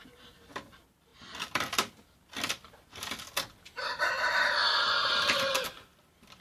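A small dog gnawing and scratching at wooden fence boards, a series of short scrapes and knocks, then a rooster crows once for about two seconds, loudest of all, beginning a little past the middle.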